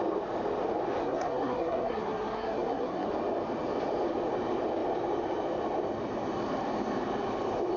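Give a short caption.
Electric commuter train running steadily along the rails: a continuous rumble of wheels on track, with a faint steady hum beneath it.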